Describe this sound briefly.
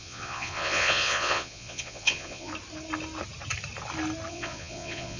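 Eating by hand: fingers mixing dal and rice on a steel plate with small wet clicks.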